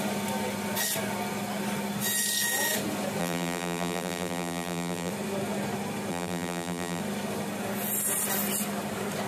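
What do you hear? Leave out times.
Electric fish-cutting band saw running with a steady hum, its blade rasping through a silver carp's body and backbone in short cuts.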